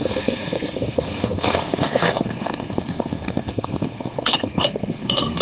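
Wood fire crackling in the firebox of a wood-fired samovar, with a few sharp clicks close together about four to five seconds in.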